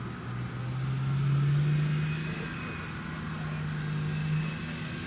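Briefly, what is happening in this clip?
Engines of military vehicles driving across a grass field.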